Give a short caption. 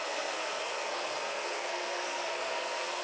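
Schumann resonance generator box running, a steady mechanical whirr: an even hiss with a few faint steady tones, unchanging throughout.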